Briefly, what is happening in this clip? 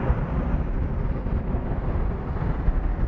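Jet airliner's engines running as it taxis onto the runway, a steady loud rumble heavy in the low end.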